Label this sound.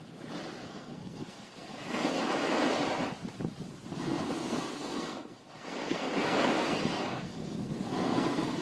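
snowboard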